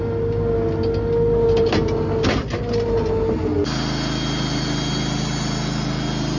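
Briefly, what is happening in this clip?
Wood-Mizer LT35 hydraulic portable sawmill running: a steady engine drone.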